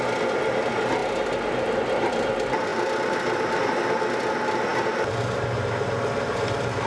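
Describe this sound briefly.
Rice-cake shop machinery running steadily: a continuous loud mechanical hum.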